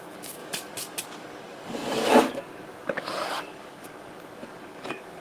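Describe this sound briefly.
Fingers rubbing and scraping old glue residue off the edge of a 32 cm Audax woofer during foam surround replacement. The sound comes as scattered short scrapes and clicks.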